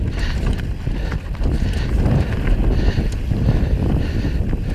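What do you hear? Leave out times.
Mountain bike riding down a rocky trail: tyres crunching over loose rock and the bike rattling and knocking over bumps, under a steady rumble of wind on the action camera's microphone.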